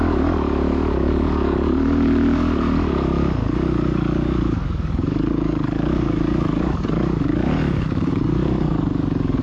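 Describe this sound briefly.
Dirt bike engine running hard on a rough uphill climb, its revs rising and falling constantly as the throttle is worked.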